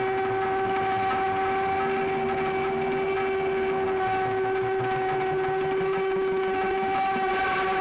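A single long horn-like note, nearly steady in pitch and unbroken, that starts abruptly, with a low rumble beneath. It comes from the stage show's soundtrack.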